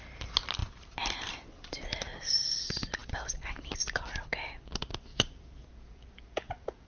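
Close-miked ASMR trigger sounds: a soft fluffy brush sweeping near the microphone with sharp little clicks, and a burst of high hiss about two and a half seconds in. A run of short, squeaky chirps follows near the end.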